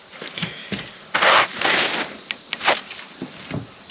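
A person moving and handling things: a short scuffing rustle about a third of the way in, then two or three sharp clicks in quick succession just past the middle.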